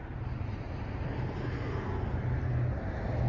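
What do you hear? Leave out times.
Road traffic.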